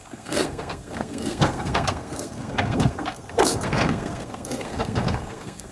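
Irregular creaks, clicks and knocks of a small sailing catamaran's fittings and rigging under way, over a low background of water and wind.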